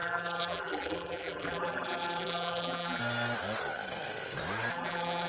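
Gas backpack leaf blower's small engine revved up and down: held at full throttle, it drops back about a second in, climbs back up about two seconds in, dips briefly, drops again about four seconds in and climbs back to full throttle near the end.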